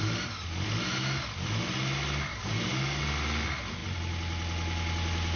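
Ford 8 Model Y four-cylinder sidevalve engine running on choke just after being started following a valve regrind and fuel pump replacement: it runs unevenly with regular surges and the revs rising and falling, then settles into a steady idle about four seconds in.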